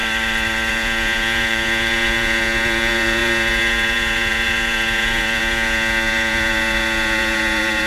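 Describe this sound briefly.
Fantic TI sports moped's small two-stroke engine running steadily at cruising speed, heard from the rider's seat. Its note drifts gently up and down in pitch as the speed changes a little.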